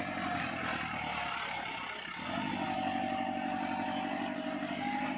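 Massey Ferguson 375 tractor's four-cylinder diesel engine working hard, pulling a 13-tine cultivator set full depth with the lift lever all the way down. A steady drone that sags a little about one and a half seconds in and picks up again.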